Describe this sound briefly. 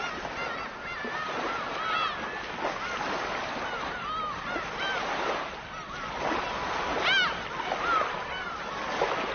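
A flock of gulls calling, many short arched cries overlapping with no pause, over a steady wash of surf.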